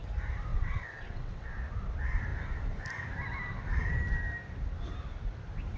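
Birds calling repeatedly, crow-like caws, over a low rumble of wind on the microphone. A single sharp knock comes about two-thirds of the way through.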